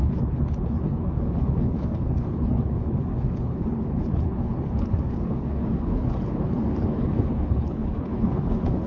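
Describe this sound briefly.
Engine and tyre road noise heard inside a moving Honda Civic's cabin.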